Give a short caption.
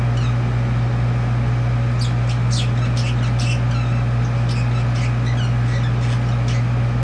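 A pet chattering: many short, quick chirps and clicks, coming in little runs, over a steady low hum.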